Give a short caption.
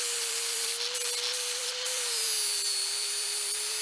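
Angle grinder with a flap disc grinding the riveted heads off the pins of a steel motorcycle roller chain held in a vise. The motor's whine dips and recovers as the disc is pressed onto the pins.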